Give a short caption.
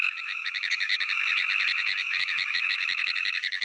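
Pine woods treefrogs and Cope's gray treefrogs calling together at close range. A continuous, very fast clicking chorus runs throughout, typical of pine woods treefrogs.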